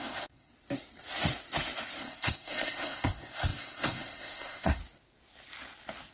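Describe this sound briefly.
Hand hoes chopping into earth to dig up bamboo shoots, giving irregular knocks and thuds, with dry bamboo leaf litter crackling and rustling underfoot and under the tools.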